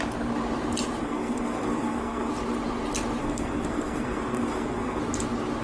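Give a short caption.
Close-miked eating sounds: scattered sharp, wet clicks and squishes from fingers mixing rice with mutton curry and from chewing, over a steady low hum.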